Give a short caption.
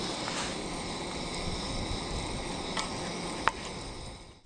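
Curry ingredients sizzling steadily in an iron frying pan on a camping gas stove.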